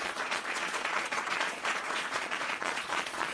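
Audience applauding: many people clapping together in a dense, steady patter, starting just after a talk ends with "thank you".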